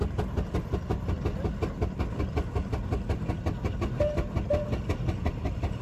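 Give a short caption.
Steam engine running with a steady, quick, even chuffing beat and hiss.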